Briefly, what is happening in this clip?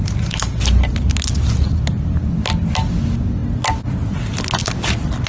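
Thick, stretchy chewy-texture slime being squeezed and folded by hand, giving off irregular sharp clicks and pops, some in quick clusters.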